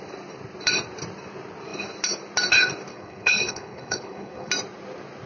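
Crisp deep-fried fusilli pasta pieces dropping into a glass bowl, a dozen or so separate hard clinks against the glass at uneven intervals. The hard, dry clinks show how crisp the pasta has fried.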